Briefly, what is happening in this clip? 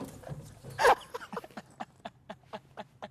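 A person whooping as they set off down a narrow playground slide.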